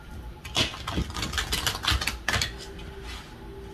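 A deck of tarot cards being shuffled by hand: a quick, irregular run of crisp card clicks and flicks for about two seconds, then it stops.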